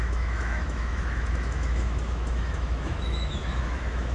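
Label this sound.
crow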